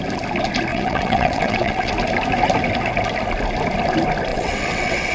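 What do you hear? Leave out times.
Underwater scuba breathing through a regulator.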